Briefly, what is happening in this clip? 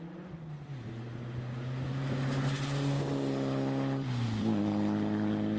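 Škoda 120 rally car's rear-mounted four-cylinder engine pulling hard under throttle as the car approaches and passes.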